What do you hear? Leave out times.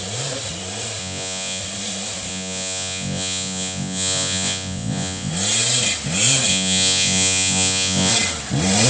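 Dirt bike engine revving up and down again and again.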